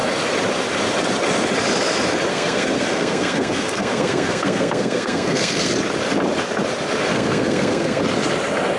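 Dog sled runners sliding over packed snow: a steady, grainy scraping with a brief hiss about six seconds in.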